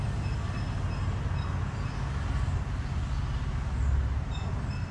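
A steady low mechanical rumble, with faint short high-pitched chirps coming and going over it.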